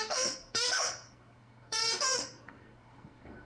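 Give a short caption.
A dog chewing a plush chicken squeaky toy, working the squeaker over and over.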